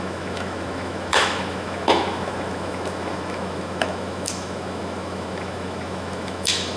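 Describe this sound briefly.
Scattered sharp clicks and taps of a hard handset being handled.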